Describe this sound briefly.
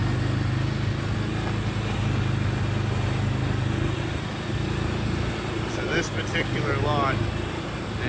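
Vehicle engine running steadily as it drives slowly along a gravel track, a continuous low drone with road noise over it.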